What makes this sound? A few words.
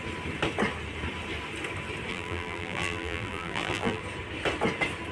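train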